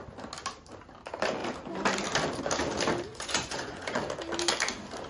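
Irregular plastic clicking and clattering: small plastic balls and toy pieces being handled and knocked about in a clear plastic packaging tray.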